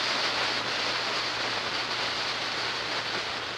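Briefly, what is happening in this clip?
Steady rush of wind and road noise from a vehicle travelling at speed, with a faint low engine hum underneath.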